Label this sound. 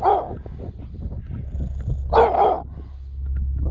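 dog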